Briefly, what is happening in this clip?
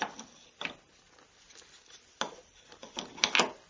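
Hands handling thin wooden strips and blue painter's tape on a wooden workbench: scattered rubbing, tape being pulled and torn, and light knocks of the strips set down on the bench.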